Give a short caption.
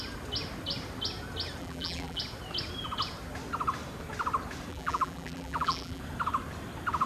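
Birds calling in the trees.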